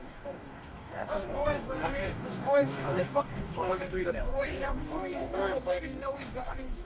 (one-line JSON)
{"title": "B St, San Rafael, CA, USA - rap battle and conversation", "date": "2018-12-19 21:40:00", "description": "outside libation bottleshop in downtown san rafael. rap battle between local guys. some of them smoke weed. a few separate individuals talk about what it's like to work nearby.", "latitude": "37.97", "longitude": "-122.53", "altitude": "7", "timezone": "GMT+1"}